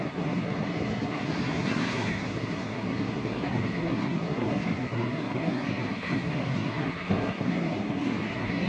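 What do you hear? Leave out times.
A train running along the track with a steady rumble and rush of wheel and rail noise.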